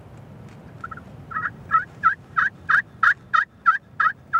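Hand-held turkey pot call worked with a striker, imitating a hen's yelps: a run of about a dozen short, raspy notes, about three a second, that grows louder as it goes.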